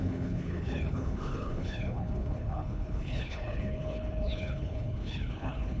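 Kitten meowing over and over, short thin high-pitched mews about once a second.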